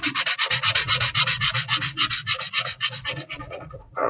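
Felt-tip marker scribbling on paper: quick, even back-and-forth colouring strokes, several a second, stopping just before the end.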